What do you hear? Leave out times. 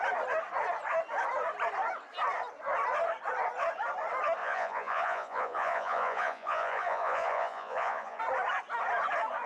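A large pack of canicross dogs barking, yelping and whining together without a break: the excited din of dogs held back at a race start line.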